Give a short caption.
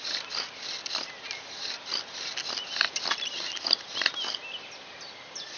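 Bow drill being worked.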